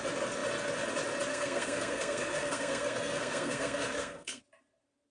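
Clatronic ES-2243 steam espresso maker on its hot-water setting: pressurised hot water and steam hiss and sputter out of the outlet into an enamel jug. The flow cuts off suddenly with a click near the end as the knob is turned to off.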